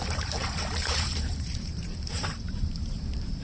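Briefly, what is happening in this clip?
Lake water sloshing and splashing around a swimming husky, with a few short sharp splashes over a steady low rumble.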